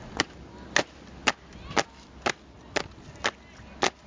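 Evenly spaced sharp drum strikes, about two a second, beating the marching step.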